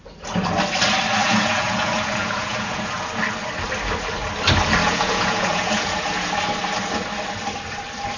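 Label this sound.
toilet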